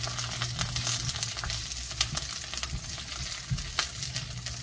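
Squid and fish cakes in sauce sizzling and crackling in a nonstick wok while a spatula stirs them, with a few sharper clicks of the spatula against the pan.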